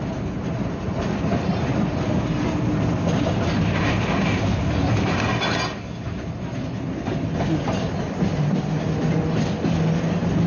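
71-605 (KTM-5) tram running along the track: the rolling rumble of steel wheels on rail, with scattered sharp clicks as the wheels pass over rail joints. A steady low hum comes in about two-thirds of the way through.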